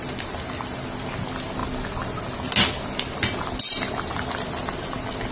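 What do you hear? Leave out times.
Thick sambar bubbling at a boil in a metal pan, a faint steady simmer with small popping bubbles; it has thickened and is nearly done.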